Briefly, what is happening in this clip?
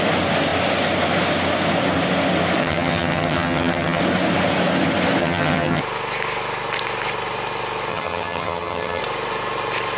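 Farm machinery running.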